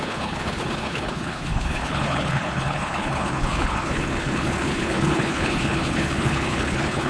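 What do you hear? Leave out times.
Case CS 150 tractor's diesel engine running steadily, heard from inside the cab while working with a slurry tanker.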